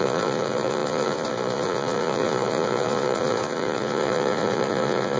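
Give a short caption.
Bernina Record 830 sewing machine running steadily, stitching one of its built-in decorative stitch patterns through fabric.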